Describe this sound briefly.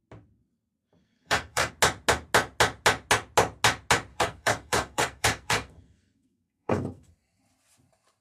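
Hand hammer peening over rivets in a wooden dory's lapped planking.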